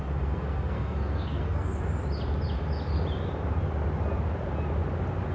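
Outdoor ambience: a steady low rumble with a quick run of high, short bird chirps, about six calls, between one and three seconds in.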